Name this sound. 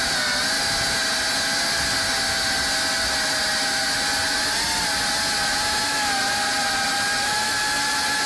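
drone motors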